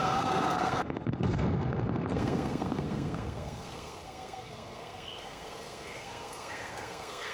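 Heng Long RC Panther tank's sound unit playing its engine-running sound. About a second in, it gives way to a dense crackling rattle lasting two or three seconds, which then dies down to a quiet background with faint chirps.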